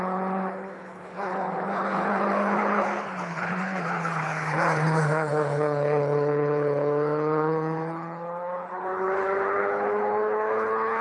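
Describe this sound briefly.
Rally car engine revving hard through a hairpin.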